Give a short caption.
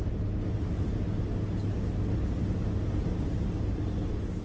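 Bass boat's outboard motor running steadily with a low, even hum.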